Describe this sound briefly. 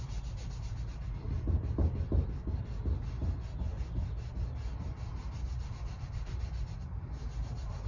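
Thumb and fingers rubbing over a decal's paper transfer masking on a metal tool box lid, pressing the decal down onto the paint.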